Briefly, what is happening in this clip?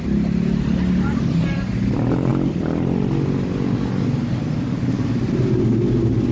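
Street traffic: motorcycles and a car pass close by, their engines running, over a steady low engine hum.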